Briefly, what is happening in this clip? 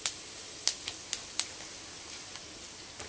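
Whole tempering seeds (kalo jire and phoron) sputtering in hot oil in a kadai: scattered sharp pops and crackles over a low steady hiss.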